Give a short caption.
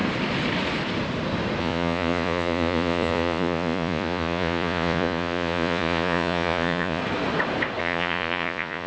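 Florida East Coast Railway freight train's cars rolling past, a loud, steady rumble and clatter of steel wheels on the rail.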